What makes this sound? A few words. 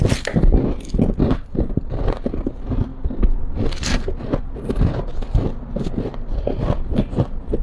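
ice chewing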